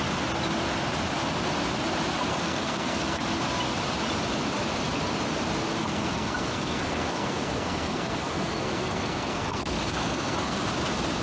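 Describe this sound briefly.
Mountain river rapids rushing over boulders.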